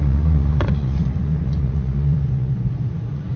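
Dodge Challenger R/T's 5.7-litre HEMI V8, heard from inside the cabin as a low, steady rumble at low speed that fades as the car slows. A light click comes about half a second in.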